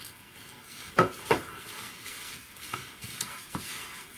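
Glassware clinking in a glass mixing bowl as water is poured onto semolina and gloved hands mix it. There are two sharp clinks about a second in, then lighter taps and soft rustling.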